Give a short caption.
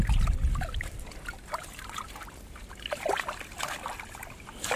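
Water sloshing, trickling and dripping as a wet cast net is handled waist-deep in water.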